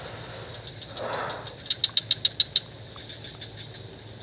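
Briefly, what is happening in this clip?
Swamp insects calling.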